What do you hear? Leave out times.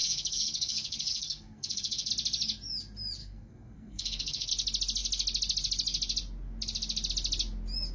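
Male ciblek gunung, a prinia, singing persistently in its cage.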